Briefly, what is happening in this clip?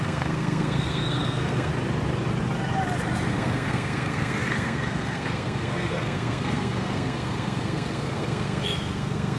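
Road traffic on a flooded street: a steady engine hum over a wash of traffic noise.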